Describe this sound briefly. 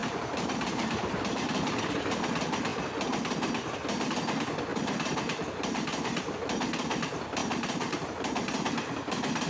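Alco diesel locomotive's horn sounding one long, continuous blast as the express approaches at full speed.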